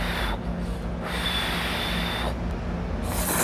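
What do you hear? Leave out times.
A person slurping Samyang instant ramen noodles, about five noisy slurps of different lengths.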